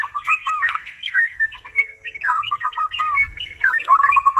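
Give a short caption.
Yellow-vented bulbuls (trucukan) chattering in a dense, overlapping stream of bubbly phrases.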